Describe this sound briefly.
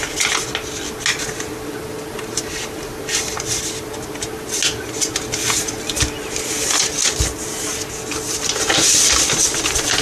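A square of origami paper being folded and creased by hand on a wooden table: intermittent rustling and crinkling with sharp creasing clicks, in three busier bouts, over a faint steady hum.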